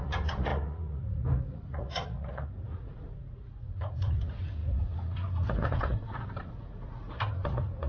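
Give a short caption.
Hand socket ratchet clicking in short strokes as the bolt of a rubber bump stop is driven into a rear coil-spring seat, mixed with knocks of the tool and the rubber against the spring.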